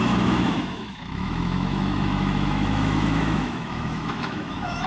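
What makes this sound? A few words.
backhoe loader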